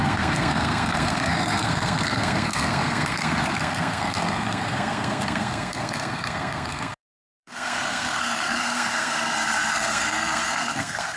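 Power Wheels ride-on toy quad driving, with its hard plastic tyres rumbling and clicking over pavement and its 12-volt electric drive running, a steady noise. After a brief gap it carries on more quietly over grass.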